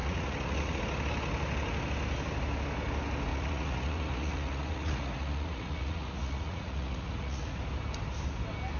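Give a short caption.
Steady low rumble of an idling diesel truck engine amid street noise, with no sudden events.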